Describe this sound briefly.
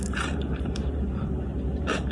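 Close-miked chewing of charcoal.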